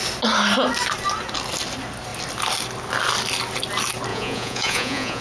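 Close-up chewing and crunching of fried dough, with scattered crisp bites and crackles. A short muffled vocal sound comes from a full mouth about half a second in.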